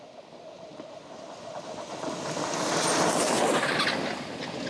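Electric off-road race car with twin DC motors driving fast past on dirt. Tyre, gravel and drivetrain noise builds, peaks nearly three and a half seconds in as the car goes by, then fades, with no combustion-engine note.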